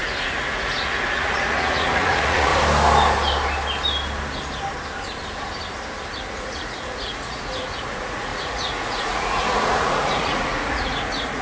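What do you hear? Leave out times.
Small birds chirping in quick, repeated short high notes, over street traffic.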